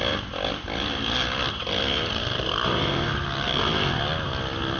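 A vehicle engine running under load, its pitch rising and falling as the revs change, over a steady low rumble.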